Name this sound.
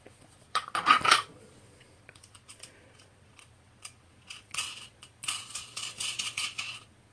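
scope tube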